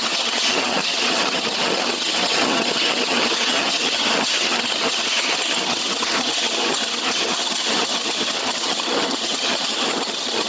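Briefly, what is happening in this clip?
MIG welding arc in high-speed spray transfer, 1.2 mm mild-steel wire at about 201 A.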